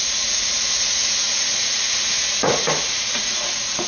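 Fried rice with sausage sizzling in a hot pot, just splashed with fish sauce: a steady high hiss. A few knocks of a wooden spoon against the pot come in from about two and a half seconds in as the rice is stirred.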